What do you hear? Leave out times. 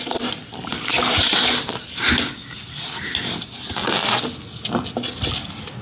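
Kitten scrabbling inside a homemade wooden box tunnel, its paws and claws tapping and scuffing on the wood as it bats at a feather toy.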